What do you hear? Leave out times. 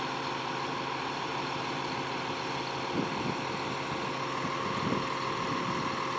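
Heavy diesel truck engines running steadily at idle.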